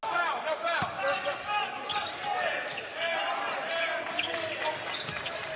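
Live basketball game sound in an arena hall: a ball bouncing on the hardwood amid many overlapping voices from players and crowd. The audio drops out for a moment about a third of half a second in.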